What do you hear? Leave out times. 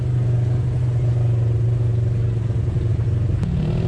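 Polaris RZR side-by-side's engine running under way on a muddy trail.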